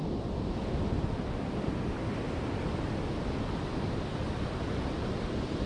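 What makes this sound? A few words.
ocean waves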